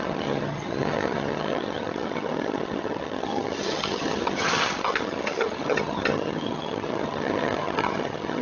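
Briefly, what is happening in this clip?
Metal kitchen utensils clinking and scraping against cookware or dishes.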